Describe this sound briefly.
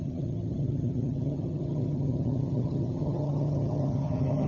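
Simplicity Courier zero-turn mower's engine running steadily as it mows with its blades turning, getting louder as it passes near.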